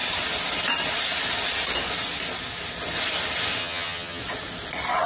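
Onion-tomato masala with boiled goat brains sizzling in a steel kadhai as a little water goes in. A steel spatula stirs it, scraping and knocking against the pan a few times, with one sharp knock about four and a half seconds in. The sizzle slowly dies down.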